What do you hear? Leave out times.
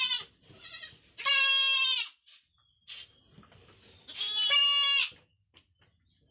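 Goats bleating again and again, about a dozen short wavering calls, with short knocks and scuffling between calls.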